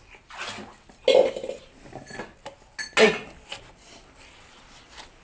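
Small kitchen knife cutting into a watermelon's rind: a few short, sharp knocks and scrapes of the blade, the loudest about a second in and again about three seconds in.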